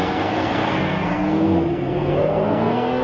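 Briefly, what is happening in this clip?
Sports car engines revving and accelerating past one after another, the engine pitch climbing in rising sweeps.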